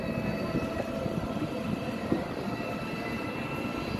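Continuous ride noise from an open three-wheeler moving through traffic: a rattling, uneven rumble with faint steady high-pitched whines over it.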